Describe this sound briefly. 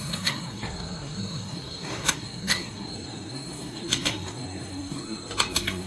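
Irregular metallic clicks and clinks of a hex key working a levelling bolt under a machine's steel cabinet, some in quick pairs, over a steady low hum.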